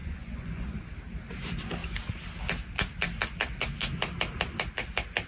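Brushes tapped together over and over to flick watered-down white ink onto black card as snow spatter: a run of light, sharp clicks, about five a second, starting a little under three seconds in.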